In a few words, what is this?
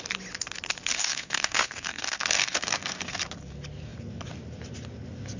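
foil wrapper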